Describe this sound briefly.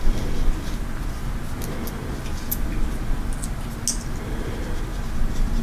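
Small glass, stone and metal beads clicking against each other as they are picked up and set down: scattered light clicks.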